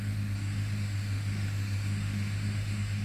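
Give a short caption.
Ford 3600 tractor's three-cylinder diesel engine running steadily with a low, even drone while tilling, working easily without labouring.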